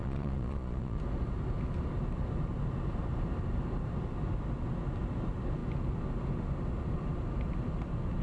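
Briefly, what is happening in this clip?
Steady road and engine noise of a car driving slowly, heard from inside the cabin.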